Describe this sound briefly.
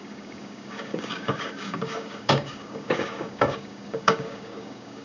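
Computer mouse clicking: a few soft rustles.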